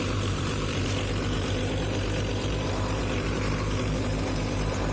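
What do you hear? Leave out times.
Belarus 510 tractor's diesel engine running at a steady speed, driving a thresher that hums along with it.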